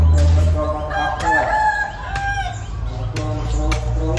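A rooster crowing once: a single drawn-out call starting about a second in and lasting about a second and a half.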